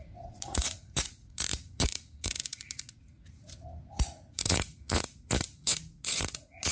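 Steel spanners clinking and knocking against each other as they are handled and set down: a string of sharp, irregularly spaced metal clicks.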